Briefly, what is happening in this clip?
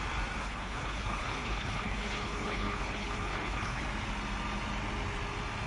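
New Holland combine harvester's diesel engine running steadily, a low rumble with a faint whine, as the combine moves up and takes on its header.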